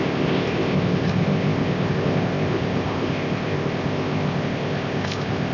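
Steady low drone of a ship's engine, several even hum tones, under a constant rushing hiss of water and wind.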